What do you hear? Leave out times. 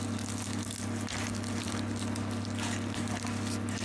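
The crisp, flaky crust of a baked layered saya çöreği crackling and tearing as fingers press into it and pull it apart.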